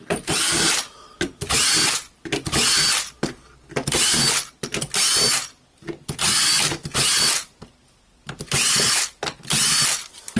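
Cordless drill-driver running in short bursts, about nine runs of under a second each, backing out the housing screws of a cordless drill.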